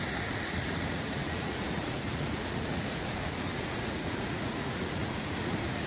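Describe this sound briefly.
Steady, loud rush of a large waterfall in heavy flow, with water pouring over rock ledges and churning in the pool below.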